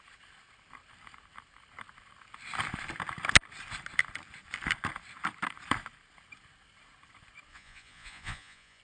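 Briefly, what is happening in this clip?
Skis sliding and scraping on packed snow during a downhill run, heard from a camera worn by the skier. The rushing noise comes in a few louder swells with quieter gliding between.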